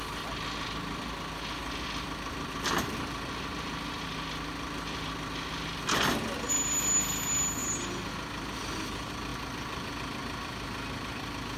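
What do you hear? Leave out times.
Backhoe loader's diesel engine running steadily, with two sharp knocks.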